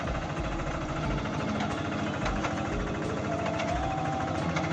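Quick G3000 Zeva hand tractor's single-cylinder diesel engine running steadily under load as the tractor ploughs dry soil, with a fast, even pulsing beat.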